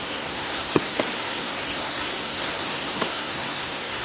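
Steady hiss of rain, with a few faint light clicks scattered through it.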